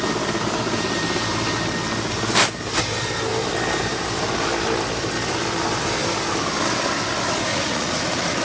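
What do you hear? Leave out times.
Loud, steady running of a Mi-8-type twin-turbine helicopter taxiing on the ground: rotor blade chop over the engines' turbine hum, with a faint high whine.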